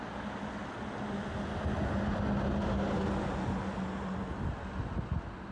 Soundscapes > Urban
City bus engine and passenger transport vehicle. Low-frequency diesel engine rumble. Air-brake hiss during stopping, subtle vibrations from the chassis, tire noise rolling over asphalt. Occasional mechanical rattling and distant urban ambience such as traffic and wind. Recorded on iPhone 15 in Tampere. Recorded on iPhone 15 outdoors at a city bus stop on a busy urban street. Used for study project purposes.
bus, transportation, vehicle